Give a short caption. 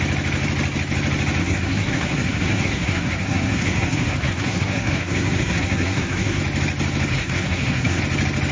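Sawmill band saw running with a steady machine hum.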